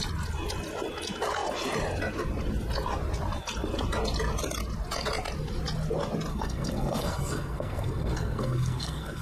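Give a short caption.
Close-up eating sounds of two people eating rice and curry by hand: wet chewing and mouth smacks, with fingers mixing rice on steel plates, as a dense run of small clicks.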